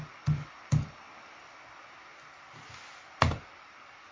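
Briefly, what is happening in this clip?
Keys pressed one at a time on an ASUS ROG Strix G15 laptop keyboard: six separate clicks with a low thud to each.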